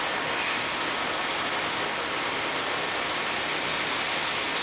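Coolant spraying and splashing over the work inside a Campbell vertical CNC grinder as it runs: a steady, even rushing hiss.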